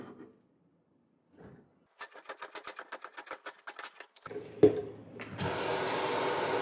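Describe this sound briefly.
A kitchen knife chops a Japanese leek (negi) on a cutting board in two runs of quick, even strokes.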